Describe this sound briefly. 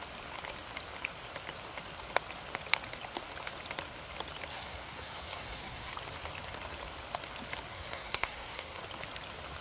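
Steady rain, with many individual drops striking close by as sharp ticks over an even hiss.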